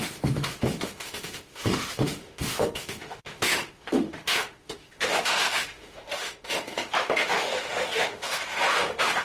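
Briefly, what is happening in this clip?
A stiff hand brush sweeping grit and debris off a bare concrete window-sill base: separate scraping strokes.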